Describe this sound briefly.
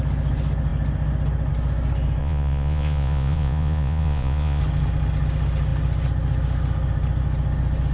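Freightliner Classic XL semi truck's Detroit Diesel 12.7-litre engine running steadily, heard from inside the cab.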